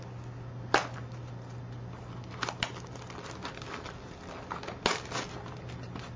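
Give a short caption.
Hands handling trading-card packaging, a cardboard retail blaster box and its wrappers.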